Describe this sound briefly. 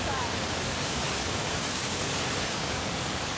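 Flood-swollen Ottawa River rushing through the rapids at Chaudière Falls: a loud, steady rush of churning water that swells slightly now and then, the water running high from heavy rains.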